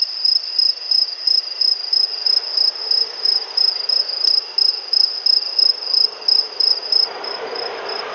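A cricket chirping at night: a high, thin trill pulsing about three times a second, growing fainter near the end as faint low background noise rises.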